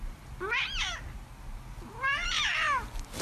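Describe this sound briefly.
A domestic cat meowing several times, the last meow long and drawn out, with a sharp knock shortly before it.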